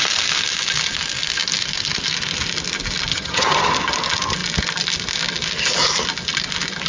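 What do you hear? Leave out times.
Oil crackling and sizzling in a frying pan holding pieces of pan-fried fish, a steady fine crackle throughout.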